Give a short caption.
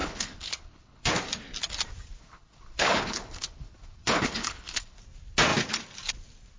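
Gunfire into a burning pickup truck.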